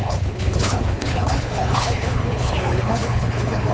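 Indistinct chatter of several people around the camera, with a few scattered footsteps.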